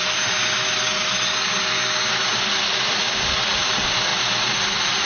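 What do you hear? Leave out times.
Festool Domino joiner running with its dust extractor, plunge-cutting mortises into pine. The motor note dips briefly with each plunge.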